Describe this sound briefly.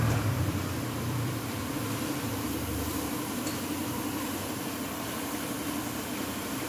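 Car-wash pressure washer running.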